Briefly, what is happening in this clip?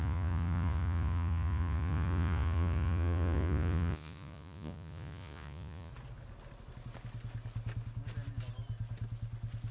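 A motor scooter's engine running steadily under way.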